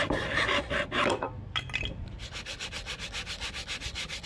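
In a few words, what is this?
knife scraping wood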